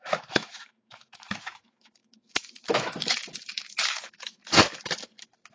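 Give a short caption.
Wrapping on a trading-card box being torn open and crinkled, in a run of crackling bursts.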